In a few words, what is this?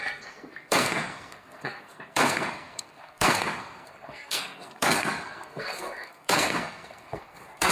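shotgun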